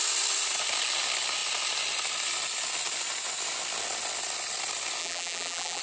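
Handheld 6-inch TomyVIC battery mini chainsaw starting up and running steadily as it cuts through a small tree limb.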